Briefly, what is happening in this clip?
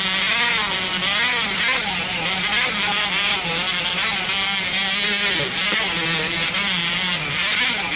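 Small high-speed rotary tool with an abrasive wheel running and grinding against the steel blade of an old putty knife, taking off built-up grime. Its motor whine wavers up and down in pitch as the wheel is pressed on and eased off, over a steady grinding hiss.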